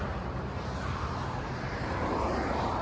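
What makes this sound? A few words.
traffic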